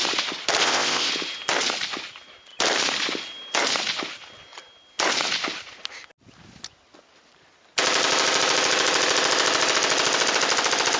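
Suppressed full-auto M16 with a 10.5-inch LWRC M6A2 upper and AAC 762-SDN-6 silencer, firing several short bursts, then a single shot, then one long unbroken burst of about four seconds from a 100-round drum magazine.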